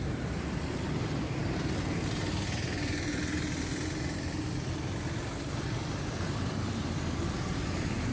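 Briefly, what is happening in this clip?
Road traffic going by: cars and motorcycles giving a steady, even hum of engines and tyres.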